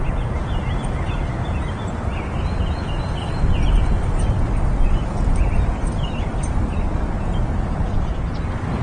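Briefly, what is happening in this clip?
Park ambience: a low rumble of wind on the microphone.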